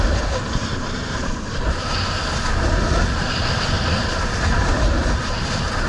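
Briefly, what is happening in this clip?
Wind buffeting the microphone, with a gusty low rumble, over the steady rush of water under a windsurf board planing across the sea.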